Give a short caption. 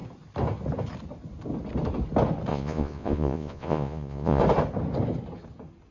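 Wrestlers' feet and bodies hitting the canvas of a backyard wrestling ring, with the ring ropes rattling.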